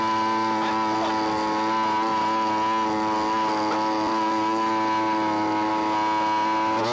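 HPI Baja 5B SS 1/5-scale RC buggy's two-stroke petrol engine running loud at a steady pitch while the car is held in place for a burnout, then revving up sharply near the end.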